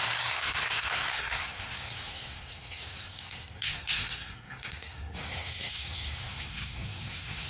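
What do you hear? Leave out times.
Aerosol spray-paint can hissing in bursts.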